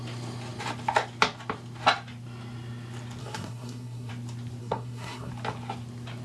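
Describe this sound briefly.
Chef's knife cutting through smoked pork spare ribs between the bones and knocking on a plastic cutting board.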